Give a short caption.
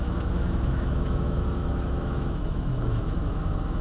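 Heuliez GX 137 city bus's diesel engine running under way, its pitch rising and falling again and again as the bus accelerates, slows and pulls through its gears, heard from inside the bus.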